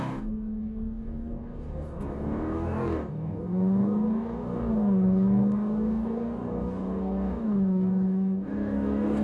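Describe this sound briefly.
Supercharged 6.2-litre HEMI V8 of a Dodge Durango SRT Hellcat driven hard on a track, the engine note climbing and easing off again and again as it accelerates and lifts. Several fast pass-bys sweep past, and the sound changes abruptly between shots.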